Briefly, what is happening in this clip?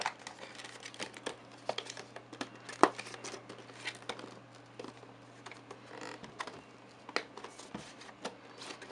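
Stiff clear plastic retail box and its cardboard sleeve being handled and opened.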